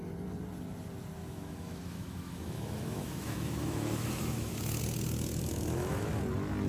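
ATV engines running and revving as the quads drive through deep mud and water, louder from about two and a half seconds in as one comes close, with water and mud splashing around the wheels.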